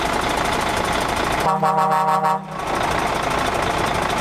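Heavy truck engine running steadily. About one and a half seconds in, an air horn gives one blast of about a second.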